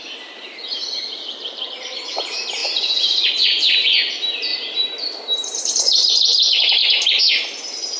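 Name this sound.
bird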